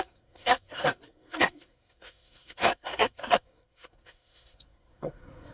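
Shovel blade scraping and chopping into sod and dirt, a short sharp stroke about every half second, stopping about four seconds in. A single dull thud follows near the end.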